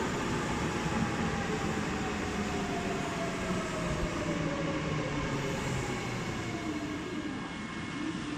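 Tobu 100 series Spacia electric express train running into the platform and braking. Its motor whine falls steadily in pitch over rolling rumble as the train slows towards a stop.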